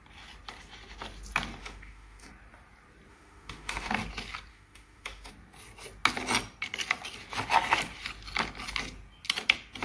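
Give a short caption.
Dry clay chunks and clay powder being rubbed, crumbled and scraped against a clear plastic tub.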